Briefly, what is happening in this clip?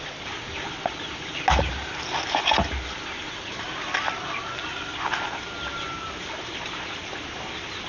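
Irregular sharp knocks on wood, singly and in quick pairs, over a steady faint hiss.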